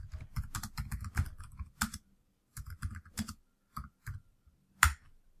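Typing on a computer keyboard: a quick run of keystrokes, a short pause, a second run, then a few single key presses ending in one harder keystroke about four and a half seconds in, the Enter key that runs the command.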